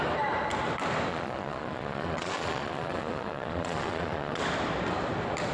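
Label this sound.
badminton racket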